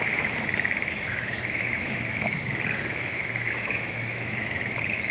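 A frog-like animal call: a fast, high-pitched trill that carries on without a break.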